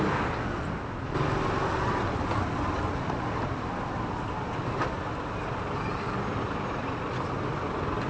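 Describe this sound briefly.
Kawasaki Fury 125 single-cylinder motorcycle riding slowly through congested city traffic.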